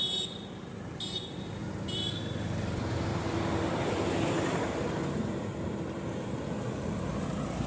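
Road traffic passing close by: a truck and a motorcycle go past, the noise swelling to its loudest about halfway through and then slowly fading. A horn beeps three short times in the first couple of seconds.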